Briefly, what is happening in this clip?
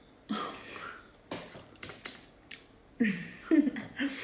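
Small cooked snails being sucked off a skewer and out of their shells: a series of short wet slurps, with chewing sounds.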